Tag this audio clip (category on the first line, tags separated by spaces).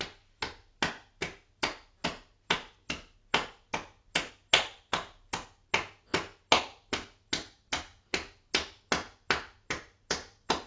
Sound effects > Human sounds and actions
Applause FR-AV2 Rode Solo-crowd Applaud indoor XY person individual clapping solo NT5 Applauding AV2 Tascam clap